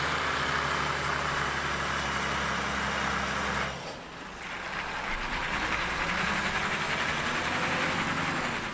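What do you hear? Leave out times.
Heavy truck's diesel engine running, its pitch rising and falling, under a strong hiss that drops away briefly a few times.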